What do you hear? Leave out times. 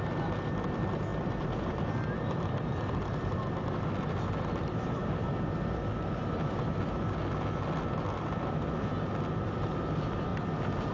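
Cabin noise of an Airbus A320 climbing after take-off, heard from a window seat over the wing: a steady roar of the jet engines and the air rushing past.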